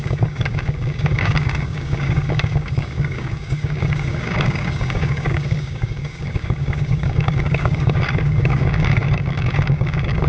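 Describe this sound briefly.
Water rushing and splashing along the hulls of a Prindle 16 catamaran under sail, over a steady low rumble of wind on the camera's microphone.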